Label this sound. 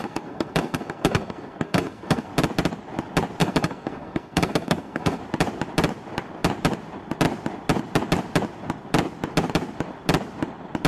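firework cake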